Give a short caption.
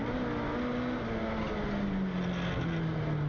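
Volvo 340's engine heard from inside the cabin while racing hard, its note climbing and dropping again and again as the driver accelerates and lifts, over steady road noise.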